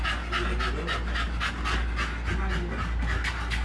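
Exotic bully dog panting rapidly, about four breaths a second.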